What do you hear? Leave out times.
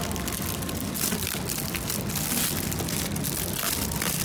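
Plastic film crinkling and rustling as wrapped produce is handled and set into a plastic shopping basket, with a few sharp clicks and knocks.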